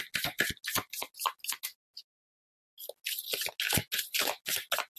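A deck of tarot cards shuffled by hand: quick, soft clicks and flicks of cards slipping against each other, in two runs of about two seconds each with a pause of about a second between them.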